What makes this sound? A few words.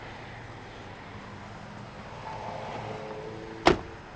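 car door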